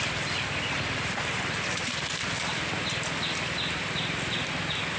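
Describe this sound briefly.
Steady patter of rain.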